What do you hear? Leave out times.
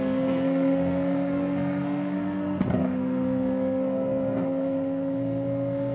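Racing car engines accelerating hard down a straight. Each engine's pitch climbs steadily and drops sharply at every upshift, several times over.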